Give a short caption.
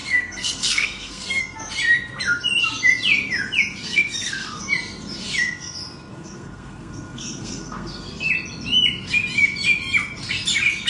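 Caged samyong songbird singing hard.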